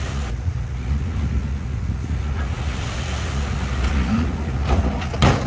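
Diesel engine of a dump truck running with a steady low rumble as its raised bed empties soil, with a few sharp metallic knocks near the end.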